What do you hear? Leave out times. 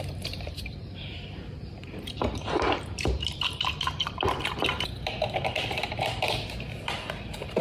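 Oat milk poured from a carton over ice cubes in a glass mug: a few scattered handling clicks.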